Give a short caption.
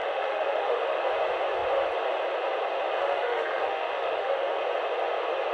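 Steady FM receiver hiss from a dual-band mobile ham transceiver's speaker, its squelch open on 437.800 MHz, the International Space Station's downlink, with no intelligible signal coming through.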